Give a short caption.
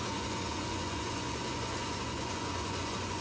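Homemade band sawmill running steadily: a constant machine drone with a thin, steady high whine.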